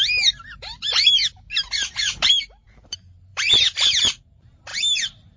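Indian ringneck parrot giving a string of shrill squawking calls in about five quick bursts, each call sweeping up and then down in pitch, with short pauses between the bursts.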